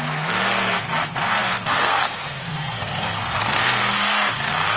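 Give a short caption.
Monster truck engine revving hard, its pitch climbing and falling again and again as the truck accelerates, lets off and accelerates across the dirt track.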